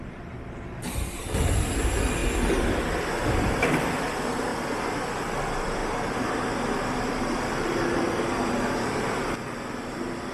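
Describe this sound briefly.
Subway train running in a station.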